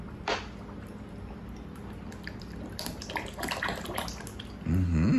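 Kefir pouring in a stream from a plastic jug into a large stainless-steel pot of okroshka, a soft liquid pouring sound, with a single sharp knock about half a second in.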